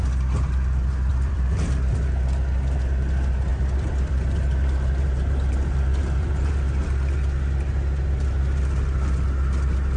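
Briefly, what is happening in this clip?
Land Rover Defender Td5 five-cylinder turbodiesel driving along at a steady pace, a loud, even low drone of engine and road noise heard from the cab with the bonnet off. The engine, just rebuilt after a blown head gasket, is running nicely.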